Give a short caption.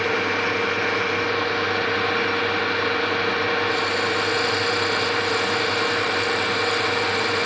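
Metal lathe running with a steady whine while its cutting tool turns down a small threaded heatbreak in the chuck, throwing off chips.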